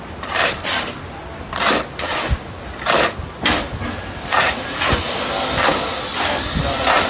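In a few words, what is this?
shovel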